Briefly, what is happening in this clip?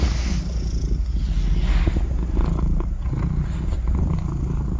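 Domestic cat purring steadily as it is stroked: a continuous low rumble, with a few short rustles of handling.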